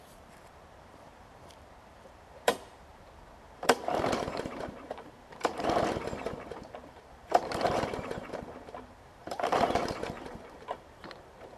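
Briggs & Stratton 500E series push-mower engine being pull-started four times: each pull starts with a sharp click, then the recoil rope whirs and the engine turns over for about a second without catching. A no-start, which the owner puts down to old gas, oil or water clogging the carburettor's main jet.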